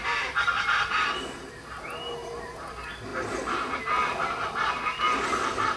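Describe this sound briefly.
Hyacinth macaw calling: harsh, honking squawks repeated in long runs, with a few short rising notes in between.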